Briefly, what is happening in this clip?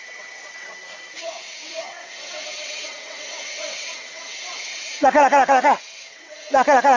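A steady, high insect drone of forest cicadas.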